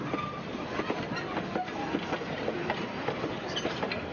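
Open wooden excursion cars rolling past close by. Their wheels are rumbling and clicking over the track, with a few short squeaks.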